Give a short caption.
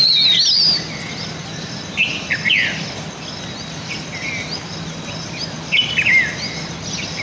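Songbirds of the dawn chorus singing.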